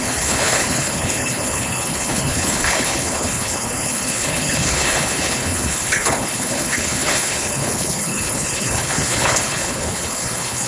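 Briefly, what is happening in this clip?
1965 Bobst 1260E flatbed die cutter running at speed: a steady mechanical clatter under a high hiss.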